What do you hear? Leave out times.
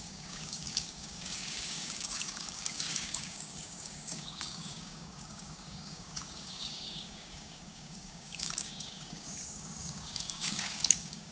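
Water trickling and dripping from a wet mesh keepnet as it is lifted and handled in a shallow river, with small irregular splashes over a steady low background.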